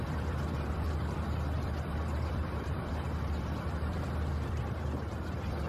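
Steady ocean-water ambience: a continuous wash of water over a deep low rumble, with no breaks.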